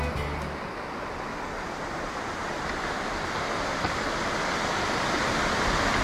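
Steady rushing of a mountain stream, an even noise that slowly grows louder, with a faint click about three and a half seconds in.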